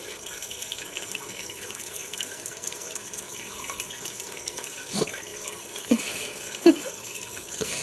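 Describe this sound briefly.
Steady running water of an aquarium video playing through laptop speakers.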